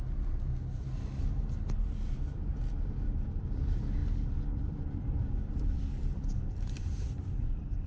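Steady low rumble of a car driving slowly, heard inside the cabin: engine hum and tyre noise on brick paving.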